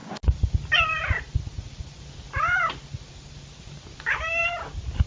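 A domestic cat meowing three times, each meow a short arching cry, with pauses of a second or more between them. Just after the start there is a sharp thump, the loudest sound, followed by a few low knocks.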